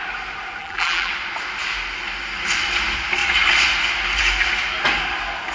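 Ice hockey play at the net: skates scraping and carving on the ice, with several sharp clacks of sticks and puck.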